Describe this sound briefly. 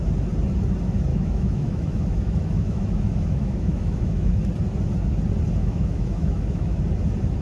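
Airliner cabin noise: a steady, loud low rumble of engines and airflow, unchanging throughout.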